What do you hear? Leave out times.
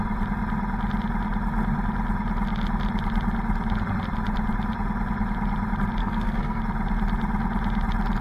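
Motorcycle engine running steadily at low speed, heard from a camera mounted on the bike, with other motorcycles riding close ahead in a column.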